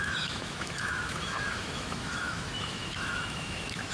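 A bird calling over and over outdoors, short calls about two a second, with a few faint clicks mixed in.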